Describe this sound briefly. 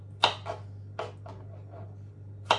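Kitchen knife slicing garlic cloves on a plastic cutting board: about six sharp taps of the blade on the board at uneven intervals.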